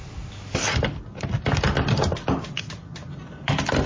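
Irregular light clicks and taps of small metal tools and parts being handled, in uneven clusters, the loudest near the end.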